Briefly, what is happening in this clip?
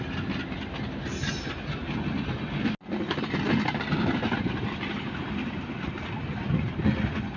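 Bangladesh Railway intercity passenger coaches running past close by: a steady, loud rumble of steel wheels on the rails.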